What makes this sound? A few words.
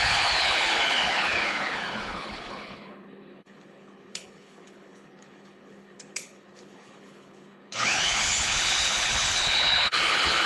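electric drill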